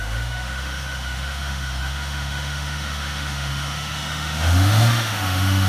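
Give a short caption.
Turbocharged Toyota 4x4's engine revving hard in repeated bursts under load in deep mud, the pitch jumping up and down as the throttle is worked.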